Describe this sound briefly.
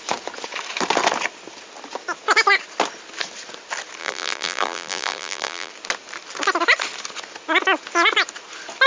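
Packing tape being ripped off a cardboard shipping box in several short, screechy pulls, among scraping and knocking of the cardboard as the box is opened.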